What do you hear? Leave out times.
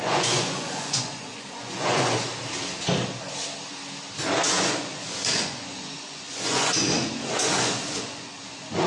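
Kitchen cabinet drawers with stainless-steel wire basket pull-outs being slid open and pushed shut again and again, about ten strokes in all, a few ending in a sharp knock.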